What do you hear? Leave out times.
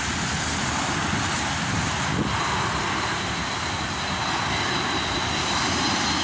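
Boeing 737 MAX 8 jetliner with CFM LEAP-1B turbofans flying low overhead on landing approach. Its engines make a steady rush of jet noise.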